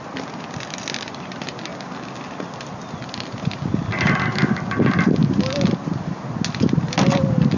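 Footsteps on a paved parking lot, heard as scattered sharp clicks, with uneven low rumbling bursts, like wind on the microphone, from about halfway through.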